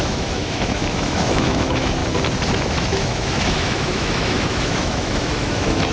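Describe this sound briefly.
Heavy, steady wind noise buffeting the microphone of a moving motorcycle, with the bike's engine running underneath.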